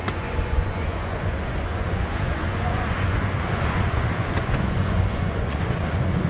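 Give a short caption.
Boeing 767-300ER's jet engines running at low taxi power: a steady low engine noise with a faint hum.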